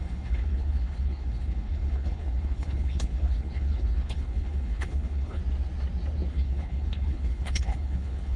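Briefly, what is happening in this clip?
Steady low rumble of an idling truck engine heard inside the cab, with scattered light clicks of wooden chopsticks against a stainless steel lunch container.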